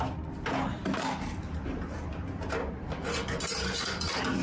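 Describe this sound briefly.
Light metallic clinks, taps and rubbing from hands and a screwdriver handling the water heater's gas control valve and wiring.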